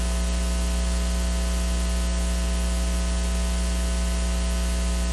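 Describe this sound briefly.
Steady electrical mains hum in the audio line: a low drone with several fainter higher tones above it.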